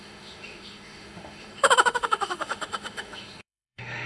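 A small animal's call: a rapid series of sharp chirps, about ten a second, loud at first and fading over nearly two seconds. The sound then cuts off completely near the end.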